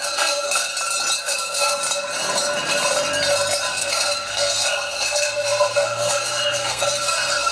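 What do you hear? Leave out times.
Cowbells worn by parklji (Slovenian St. Nicholas devils) clanging fast and without pause as they walk, with a steady ringing tone over the clatter.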